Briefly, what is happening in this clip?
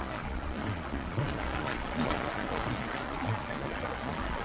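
Ocean surf: waves breaking and washing in as a continuous rushing.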